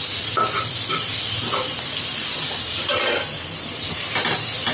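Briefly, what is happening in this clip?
A steel spoon stirs and scrapes chopped tomatoes and onions frying in oil in a metal kadai, with irregular metallic scrapes and knocks against the pan. Under them runs a steady low sizzle.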